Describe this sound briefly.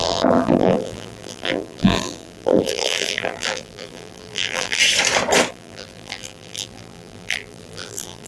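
Marker pen writing on a whiteboard: a run of short, irregular scratchy strokes.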